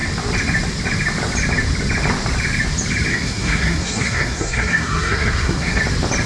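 Outdoor wildlife ambience: a call repeated steadily about twice a second, with faint higher chirps now and then, over a low rumble.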